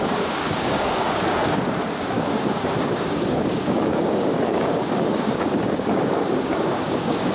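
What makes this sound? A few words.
helicopter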